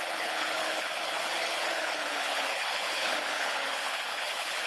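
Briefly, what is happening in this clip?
3D-printed micro Pelton turbine running on a water jet: a steady hiss of spray with a faint whine from its motor-generator that wavers up and down in pitch. It is labouring under the load of two 12-volt heating pads.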